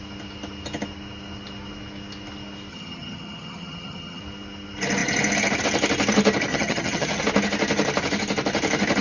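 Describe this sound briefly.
Proxxon PD 250 mini lathe running with a steady motor hum while the tool cuts metal.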